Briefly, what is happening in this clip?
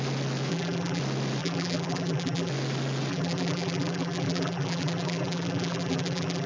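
Helicopter in flight: a steady, loud drone of engine and rotor, with a strong low hum over a constant wash of noise that does not change.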